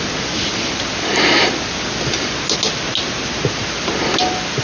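Four short, sharp clicks from a smart plug as its push button is pressed, switching the plug on and off. The first two come close together about two and a half seconds in, one follows soon after, and the last comes over a second later.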